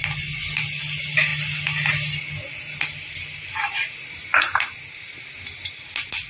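Cumin seeds crackling in hot oil: scattered sharp pops, some in quick pairs, over a faint hiss.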